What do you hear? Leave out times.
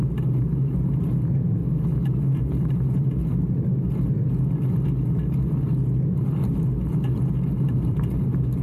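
Steady low rumble of wind on the microphone and bicycle tyres rolling on rough asphalt as the bike rides at speed.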